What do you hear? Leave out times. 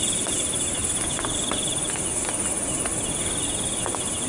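Night insect chorus.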